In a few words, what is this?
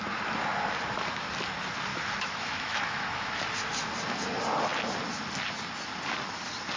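footsteps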